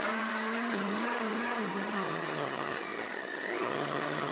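Blendtec blender running hard, blending a jar packed with kale and spinach into a green liquid. The motor's pitch steps up and down several times as it works through the leaves.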